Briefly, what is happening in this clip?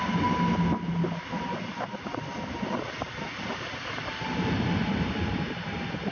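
Koleje Mazowieckie EN57-type electric multiple unit running in along the platform and slowing, its wheels clattering over the rails with a rumble.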